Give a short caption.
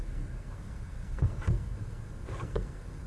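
Accelerator pedal of a Mk7 VW Golf R pressed and released again and again, as it is pumped to calibrate a throttle pedal tuner. It gives a string of short knocks and clicks, about ten in all, over a steady low hum in the cabin.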